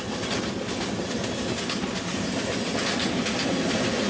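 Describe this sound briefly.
Amtrak diesel passenger train passing at speed: its locomotive horn sounds a short blast.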